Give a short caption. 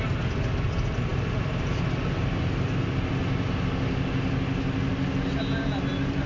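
Bus diesel engine and road noise heard from inside the bus, running steadily under load. The engine note climbs slowly.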